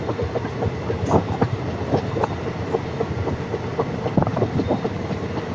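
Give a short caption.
Indian Railways passenger coach running at speed, heard at its open window: a steady rumble of wheels on rail, with a steady hum and scattered sharp clicks and knocks from the wheels and running gear.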